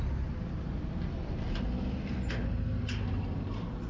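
A bunch of keys jingling and clicking as a key is fitted into a door lock: about five short metallic clicks in the second half, over a steady low background rumble.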